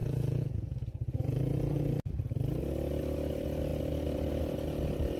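Small motorcycle engine running steadily at low speed, with a sudden short break about one and a half seconds in.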